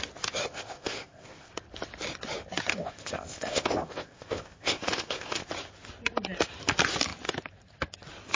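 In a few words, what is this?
handling noise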